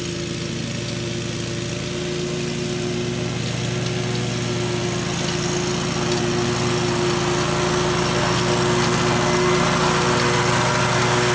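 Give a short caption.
Scag walk-behind mower's engine running steadily while cutting grass. It fades a little as the mower moves away.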